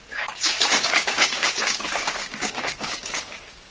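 Close-up crinkling and crackling of something handled in the hands, a dense run of small crackles starting about half a second in and easing off near the end.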